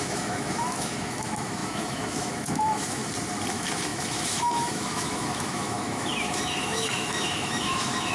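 Outdoor ambience with birds calling: a few short chirps, then, about two thirds of the way in, a bird's run of about six quick falling notes.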